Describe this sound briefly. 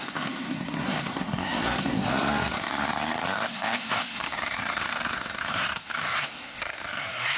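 Small two-stroke go-kart engine, a Suzuki PV bored out to 74cc, revving up and down as the kart drives.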